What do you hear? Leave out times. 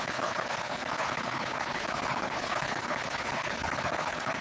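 Air-mix lottery drawing machine running: its blower makes a steady rushing noise as it tosses the numbered balls around the clear acrylic chamber.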